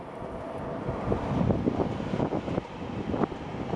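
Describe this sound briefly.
Electric suburban trains, a Z22500 (MI2N) double-decker and a Z50000 Francilien, passing each other: a steady rumble of wheels on rail with irregular knocks, and wind buffeting the microphone.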